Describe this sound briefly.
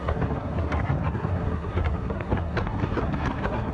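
Wind buffeting the microphone over the steady rush of water and engine of a motorboat underway at speed.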